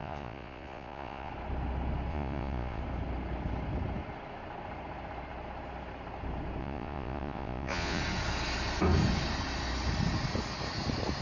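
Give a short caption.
1997 Peterbilt 379 dump truck running with its diesel idling while the raised dump bed is lowered.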